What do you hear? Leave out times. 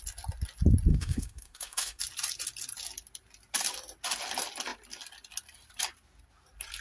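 Rustling and crinkling of a plastic packet of paper flowers being handled, in irregular bursts.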